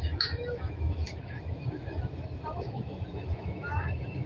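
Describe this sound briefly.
Carriage noise inside a Lahore Orange Line metro train: a steady low rumble of the train running, with a faint steady high whine over it.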